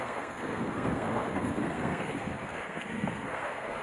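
Sea waves washing and splashing around concrete breakwater tetrapods, with wind buffeting the microphone.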